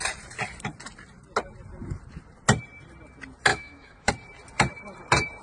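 Metal tool striking the crumpled bodywork of a crushed car: lighter knocks at first, then from about three seconds in, loud sharp metallic blows every half second to a second, each leaving a short ringing tone.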